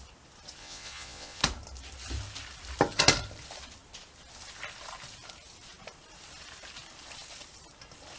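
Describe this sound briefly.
Gloved hands mixing raw ground beef with chopped peppers, onions and vegetables in a stainless steel bowl.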